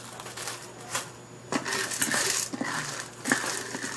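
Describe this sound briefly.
Hard, unpopped popcorn kernels clicking and rattling against a nonstick pot as a hand spreads them through the oil: a scatter of separate light clicks at uneven intervals.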